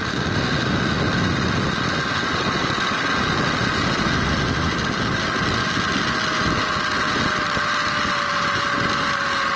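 Zip line trolley pulleys running fast along the steel cable, a steady whirring whine with wind rushing on the microphone. The whine slowly falls in pitch through the second half as the rider slows toward the landing, the low rush drops away near the end, and a sharp click comes right at the end.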